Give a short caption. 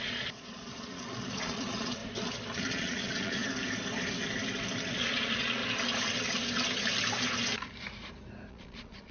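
A kitchen tap runs in a steady stream into the sink while dishes are washed by hand.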